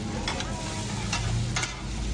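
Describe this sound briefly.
Metal spatulas clinking and scraping against a large flat wok at irregular intervals, over the steady sizzle of egg and batter frying in oil.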